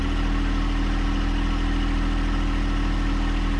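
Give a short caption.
John Deere 1025R compact tractor's three-cylinder diesel engine running steadily while the front-loader hydraulics lift the mower deck. Its note shifts briefly a few times.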